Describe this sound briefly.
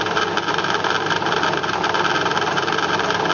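Small metalworking lathe running.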